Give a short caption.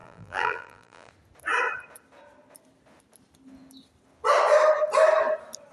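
Shelter dog barking from its kennel.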